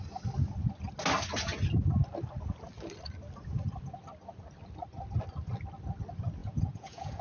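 Sea water lapping and slapping against the hull of a small boat in irregular low thuds. There is one short, sharp sound about a second in.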